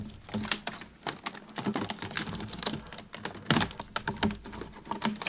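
Calculator packaging being handled: a card insert and plastic tray rustling, with a busy, irregular run of sharp clicks and taps. The loudest knock comes nearly four seconds in.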